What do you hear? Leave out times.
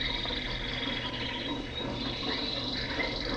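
Many caged canaries singing and chirping at once, a dense, unbroken mix of overlapping trills and short chirps.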